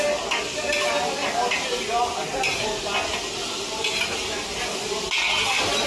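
Chopsticks and metal utensils clinking against stainless steel bowls as noodles are tossed, over the sizzle of frying. The sizzle and clatter get louder and denser about five seconds in.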